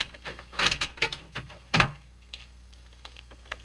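A quick, irregular run of sharp clicks and knocks, the loudest about two seconds in, followed by a few fainter ticks.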